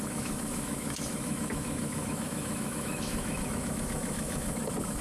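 A boat's outboard motor running steadily at idle, a low continuous rumble, with a couple of faint clicks over it.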